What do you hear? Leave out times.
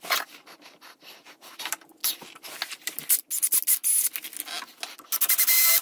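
Scattered clicks, knocks and scrapes of clamps being set and tightened on a wooden frame joint.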